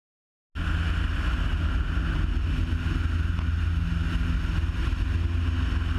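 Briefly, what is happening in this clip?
Steady drone of a light propeller aircraft in flight, heard from a camera mounted outside on the wing, with wind rushing over the microphone.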